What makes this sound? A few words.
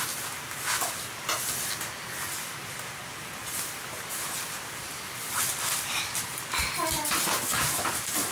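moon sand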